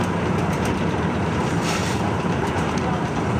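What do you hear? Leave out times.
Concrete mixer running steadily while wet concrete pours down its steel chute into a hoist trolley, with a few small clicks over the drone.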